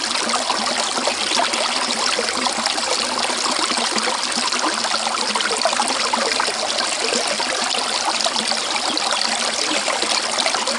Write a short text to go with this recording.
Rjecina river, Rijeka, Croatia. rec setup: X/Y Sennheiser mics via Marantz professional solid state recorder PMD660 @ 48000KHz, 16Bit